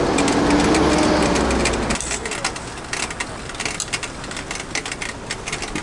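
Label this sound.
tongs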